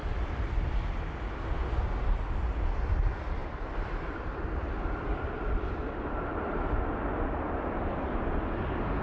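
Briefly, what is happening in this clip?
Airbus A380 jet engines on landing: a steady jet roar with a heavy wind rumble on the microphone.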